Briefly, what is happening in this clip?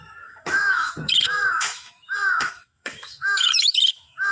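Fischer's lovebird calling.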